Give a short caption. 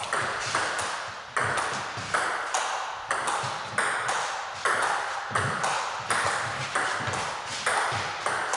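Table tennis rally.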